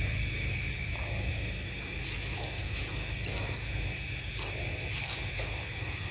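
Crickets chirping in a steady, continuous high-pitched night chorus, with a few faint rustles.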